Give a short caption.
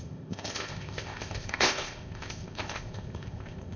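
Plastic snack packets crinkling and rustling as they are handled.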